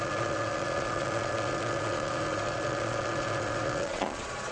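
Electric motor and belt-driven rotor running steadily with a humming whine. About four seconds in there is a click and the whine cuts off as the power cord is pulled from the outlet, while the machine keeps turning with a rougher, lower running sound.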